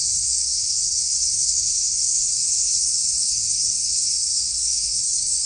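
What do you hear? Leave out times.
Cicadas in a loud, steady, high-pitched chorus.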